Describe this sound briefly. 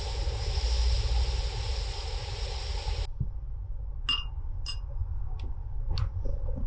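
Stew simmering in a large steel wok over a wood fire, a steady hiss over a low rumble.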